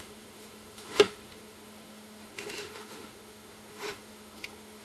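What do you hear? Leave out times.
Hard plastic slow-feeder dog bowls being handled: short bursts of plastic clicks, clacks and knocks as the parts are taken apart and set down.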